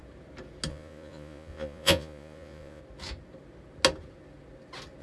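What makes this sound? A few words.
trunk latch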